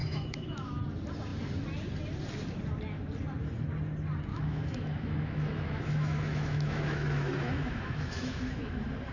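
Low, indistinct voices in the room over a steady low hum, with a few faint clicks near the start.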